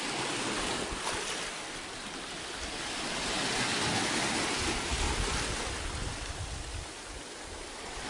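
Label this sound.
sea waves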